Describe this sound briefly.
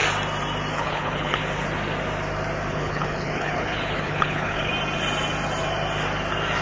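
Steady background hiss with a low, even hum, with no clear event standing out.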